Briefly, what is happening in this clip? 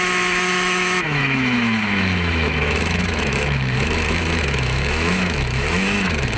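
Off-road vehicle engine at high revs.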